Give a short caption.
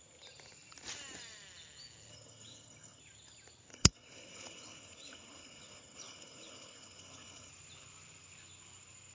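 Outdoor swamp ambience: a steady, high-pitched insect drone with scattered bird chirps.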